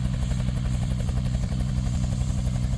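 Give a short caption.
Air ambulance turbine helicopter running on the ground with its main rotor turning.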